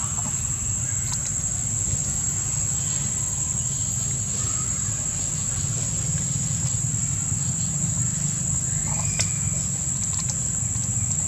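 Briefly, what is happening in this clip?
Outdoor ambience: a steady high-pitched insect drone over a low continuous rumble, with scattered faint ticks and rustles of dry leaf litter as macaques move and pick at fruit on the ground.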